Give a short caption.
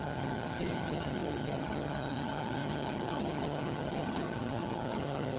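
JR East 209 series electric train pulling out past the platform, its wheels clicking over rail joints in uneven pairs over a steady running rumble.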